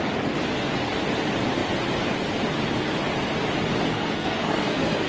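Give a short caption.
Potato processing machine on a French fry production line running: a steady, even rushing hiss with no clear pitch.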